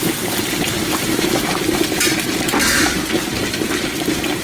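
Water at a rolling boil in a large aluminium stockpot with its lid off, bubbling steadily. A short, louder noise breaks in about three seconds in.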